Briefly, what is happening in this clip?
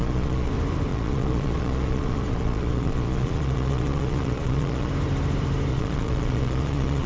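Helicopter in flight: a steady engine and rotor drone with an unchanging low hum.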